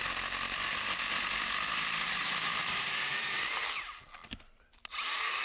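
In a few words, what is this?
pruning saw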